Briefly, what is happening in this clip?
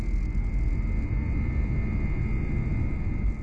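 Boeing 737-800's CFM56 turbofan engines running at take-off thrust during the take-off roll, heard from inside the cabin. A loud, steady low rumble with a steady high whine over it.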